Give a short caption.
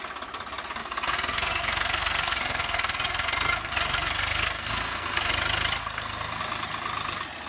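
An engine running steadily.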